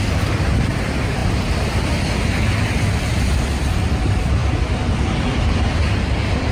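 Steady wind blowing across the phone's microphone, with a low, even rush of street traffic noise.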